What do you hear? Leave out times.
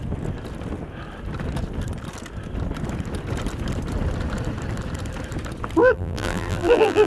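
Nukeproof Scalp downhill mountain bike running fast down a rocky trail: tyres rolling over loose stones and the bike rattling, mixed with wind rush on a chest-mounted camera microphone.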